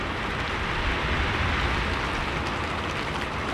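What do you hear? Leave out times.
Steady rain falling on a rooftop.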